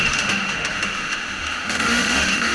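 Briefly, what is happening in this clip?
2014 KTM 250 SX two-stroke single-cylinder engine revving up and down as the dirt bike is ridden.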